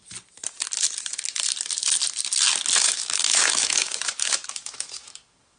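Foil wrapper of a Topps Chrome trading-card pack being torn open and crinkled by hand: a dense crackling that is loudest about two and a half to three and a half seconds in and stops shortly before the end.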